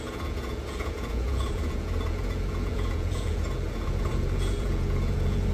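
Cylinder head surfacing machine running on automatic feed, its spinning disc cutter milling the deck face of a Toyota 22R aluminium cylinder head: a steady low mechanical hum with a faint light tick every second or two.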